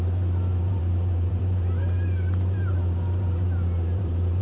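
Steady low hum of ship machinery running, unchanging throughout. A few faint, short bird calls that rise and fall in pitch come over it about two to three seconds in.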